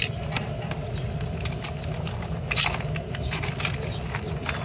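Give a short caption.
Metal crab tongs clicking and scraping on the shells of live blue crabs, with scattered sharp clacks as the crabs are gripped and dropped into a steel steamer pot. A low steady rumble runs underneath.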